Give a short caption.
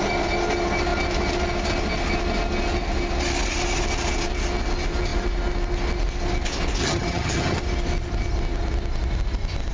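Class 66 diesel-electric locomotive 66525 approaching and passing close by under power.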